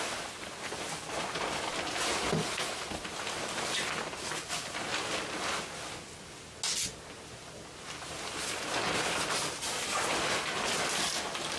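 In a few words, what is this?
comforter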